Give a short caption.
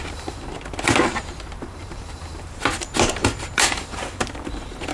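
Plastic snap clips on an HP 20-c all-in-one's rear cover clicking and popping as the screwless cover is flexed and pried loose by hand. The clicks come irregularly, singly and in quick clusters.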